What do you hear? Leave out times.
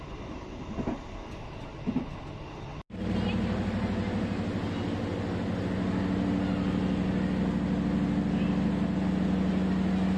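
Passenger train running along the track.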